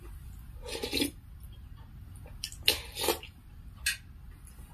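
Close-up eating sounds of finger-millet dhedo and chicken soup eaten by hand: wet chewing and mouth noises in short bursts, about a second in, around three seconds and again just after four seconds.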